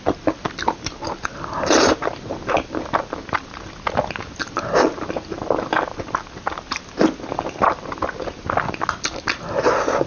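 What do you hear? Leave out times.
Close-miked eating of soft, chewy stir-fried rice noodles and rice cakes: a steady run of wet chewing and mouth clicks.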